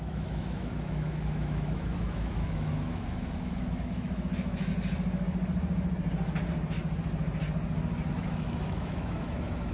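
Engine of a double-decker bus running close by: a steady low hum, with a few short, sharp sounds about halfway through.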